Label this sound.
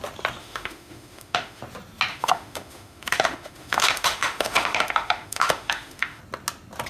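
packaging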